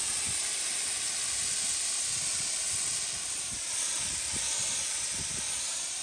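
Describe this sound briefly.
Spray adhesive hissing out of its nozzle in one long continuous spray onto carpet and PVC board. Its tone shifts slowly as the spray moves.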